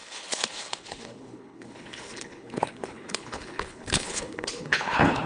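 Irregular rustling and crunching, like dry fallen leaves underfoot, with a louder burst of rustling near the end.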